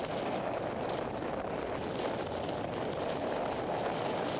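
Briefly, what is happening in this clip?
Steady rush of wind on the microphone mixed with tyre and road noise from a moving vehicle, even throughout with no clear engine note.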